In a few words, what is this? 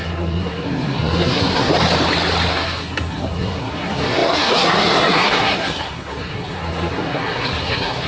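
ocean waves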